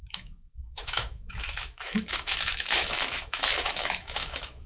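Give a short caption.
A quick, uneven run of light clicks and rustles, with two short pauses.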